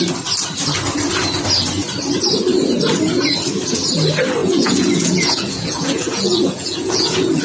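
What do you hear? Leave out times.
Domestic pigeons cooing: a continuous low murmur of overlapping coos, with faint high chirps over it.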